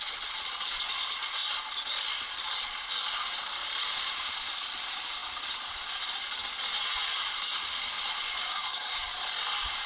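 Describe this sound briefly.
Trail bike ride heard through an action camera: a steady hiss of engine and wind noise with scattered knocks and rattles from the rough track.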